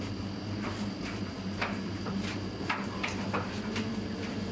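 Siemens front-loading washing machine running, its drum turning with a steady low motor hum while something hard tumbles inside and knocks against the drum irregularly, about twice a second. A faint whine joins the hum about three and a half seconds in.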